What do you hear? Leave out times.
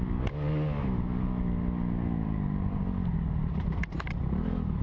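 Honda CRF250R's single-cylinder four-stroke engine under hard riding, heard from the rider's helmet: the revs climb and drop again and again as the throttle is worked and gears change. A few sharp knocks come from the bike over the bumps.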